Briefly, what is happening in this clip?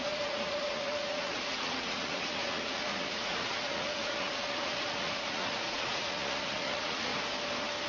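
Raisin processing line machinery running steadily.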